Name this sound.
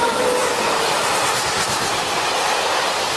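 freight train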